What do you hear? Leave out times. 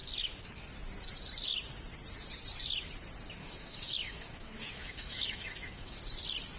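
A steady, high-pitched insect drone.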